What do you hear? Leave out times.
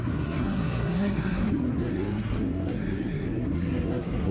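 Kawasaki motocross bike engine running hard around a dirt track, the revs rising and falling over and over as the throttle opens and closes.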